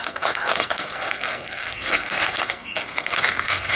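Stash double spice chai tea packet crinkling as it is handled, a run of irregular sharp crackles.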